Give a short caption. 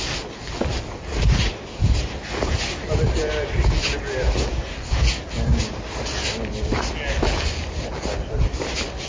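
Footsteps walking on a tarmac path, an irregular run of scuffs and taps with a few louder knocks.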